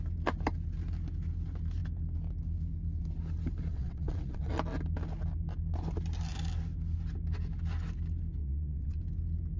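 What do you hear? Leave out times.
Takeout food packaging being handled.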